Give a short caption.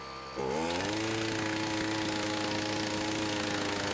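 Farmertec G660 two-stroke chainsaw engine driving a railway impact wrench: it idles steadily.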